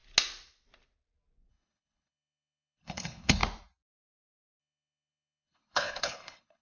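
Hard plastic clicks and knocks from fitting together a Dyson cordless vacuum's floor dock and plugging in its charger: one sharp click about half a second in, a heavier click with a dull knock about three and a half seconds in, and a quick run of small clicks near the end.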